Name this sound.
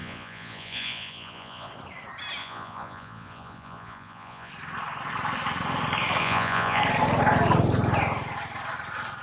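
bird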